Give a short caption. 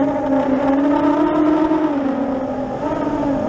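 Motors and propellers of a 7-inch FPV racing drone whining in flight, the pitch rising and falling with the throttle.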